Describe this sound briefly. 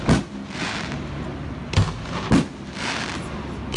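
Fireworks display: aerial shells bursting in a long, irregular run of sharp bangs, some coming two or three in quick succession.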